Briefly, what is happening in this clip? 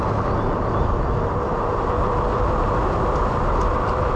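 Road traffic: motor vehicle engines running close by, with a steady rushing noise.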